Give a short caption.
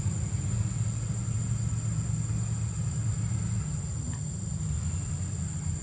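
Steady, high-pitched insect drone that runs on unbroken, over a low rumble.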